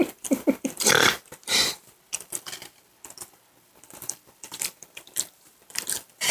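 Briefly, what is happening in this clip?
Dog sniffing and snuffling at close range in a run of short snorts and mouth noises.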